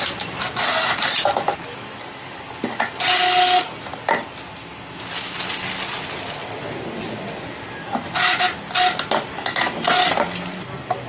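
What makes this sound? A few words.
cordless drill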